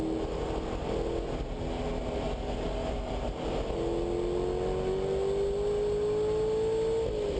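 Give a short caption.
Corvette V8 heard from inside the cabin, pulling hard at full throttle on track.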